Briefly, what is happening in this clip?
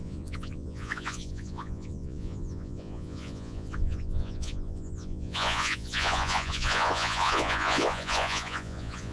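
Water splashing and running off as a fish trap is lifted out of the water.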